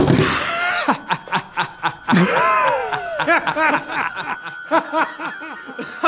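A man laughing heartily: a long run of rhythmic pitched 'ha-ha' pulses, several a second, opening with a short raspy burst.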